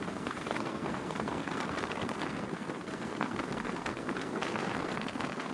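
Passenger train running along the track, heard from a coach doorway: a steady rumble of wheels on rail, with wind buffeting the microphone.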